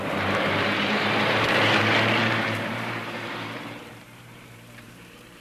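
Low engine drone that swells up, is loudest about two seconds in, and fades away over the next two seconds, leaving a faint hum.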